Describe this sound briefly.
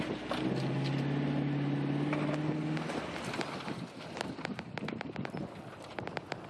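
1987 Toyota 4Runner's engine labouring as the truck crawls over a rough off-road trail.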